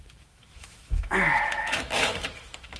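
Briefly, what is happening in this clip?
Handling noise of hands working wiring and parts in a jet ski's engine bay.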